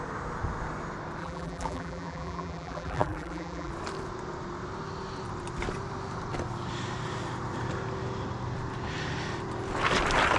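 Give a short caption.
Boots stepping on loose trail rock.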